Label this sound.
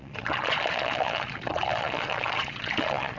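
water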